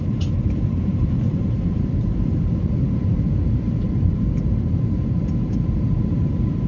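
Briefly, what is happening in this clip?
Jet airliner cabin noise heard from a window seat during the descent to land: a steady low rumble of the engines and airflow, with a faint high whine running over it.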